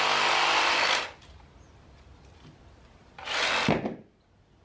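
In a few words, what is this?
power tool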